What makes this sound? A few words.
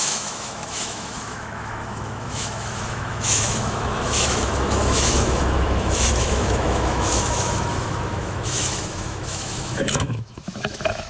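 footsteps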